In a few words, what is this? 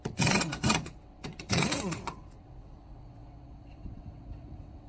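impact wrench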